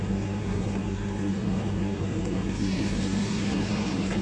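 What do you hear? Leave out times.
Steady low machine hum of kitchen equipment, with a few faint knife clicks on a cutting board as tuna is sliced.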